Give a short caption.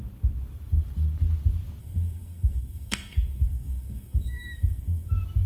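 Low, muffled, pulsing thumps go on throughout.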